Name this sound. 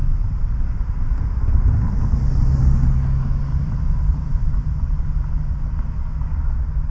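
traffic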